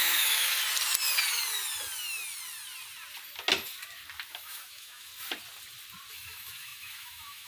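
Handheld corded electric drill spinning down after running, its whine falling in pitch and fading over about three seconds. A few sharp clicks follow, the loudest about three and a half seconds in.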